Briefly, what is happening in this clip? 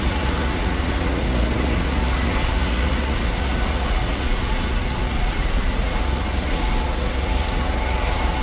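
Airbus Helicopters AS365 Dauphin running on the ground with its main rotor turning as it taxis: a steady low rotor hum under a steady turbine whine.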